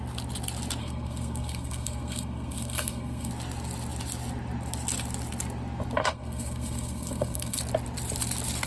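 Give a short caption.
Light rustling and scattered small clicks of packaging being handled and opened.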